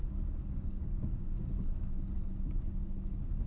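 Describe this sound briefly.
Car driving slowly on a rough country lane, heard from inside the cabin: a steady low rumble of engine and tyres on the road, with faint short high chirping a few times.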